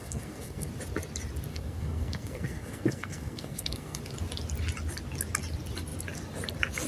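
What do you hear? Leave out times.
Domestic cat licking and nibbling bare skin up close: faint wet tongue licks and mouth clicks, coming in quick runs.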